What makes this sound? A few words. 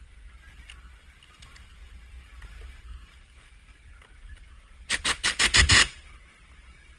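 impact wrench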